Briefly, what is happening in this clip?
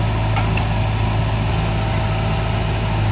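JCB 3DX backhoe loader's diesel engine running steadily under load while the backhoe digs and swings soil.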